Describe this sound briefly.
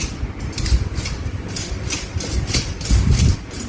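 Suspension of a homemade RC truck chassis worked by hand: quick runs of clicks and creaks from the aluminium frame, swing arms and coil-over shock absorbers, with a few dull knocks.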